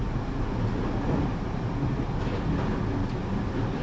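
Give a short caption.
Tobu 30000 series electric train heard from inside the car while running between stations: a steady rumble of wheels on rail, with a few sharp clicks as the wheels cross rail joints.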